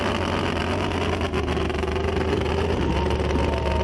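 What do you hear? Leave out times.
Big engine of a lifted mud-bog truck running loud under load.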